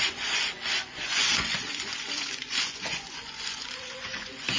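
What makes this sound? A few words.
packing foam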